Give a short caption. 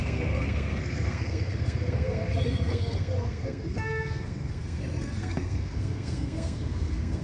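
Street noise.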